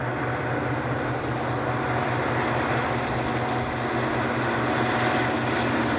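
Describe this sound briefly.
Santa Fe diesel-electric freight locomotives running in a multiple-unit consist as they approach, with a steady low engine drone.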